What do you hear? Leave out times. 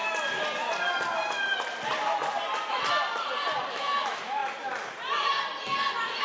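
A basketball dribbled and bouncing on a hardwood gym floor, with players and spectators shouting in the echoing gym.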